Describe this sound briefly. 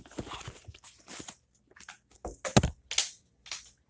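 Camera handling noise: irregular rustling, rubbing and knocks as the camera is moved about and brushed against clothing.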